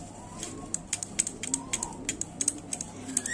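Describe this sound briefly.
Keys and a metal padlock being handled: a run of small metallic clicks and jingles.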